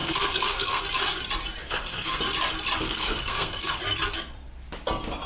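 Wire whisk stirring a still-thin, milky cream emulsion in a stainless steel bowl, its wires scraping and clinking quickly against the metal, stopping a little after three and a half seconds in. A single sharp clink near the end.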